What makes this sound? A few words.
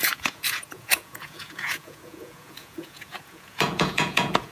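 whisk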